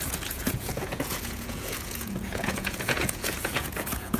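Clear plastic bags crinkling and cardboard box flaps rustling as hands handle a shipping carton packed with bagged squishy toys, a steady run of small, irregular crackles.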